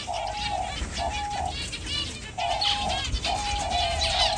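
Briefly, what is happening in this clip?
Aviary doves cooing in runs of short, low, repeated notes.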